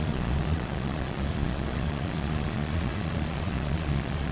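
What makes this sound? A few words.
ocean surf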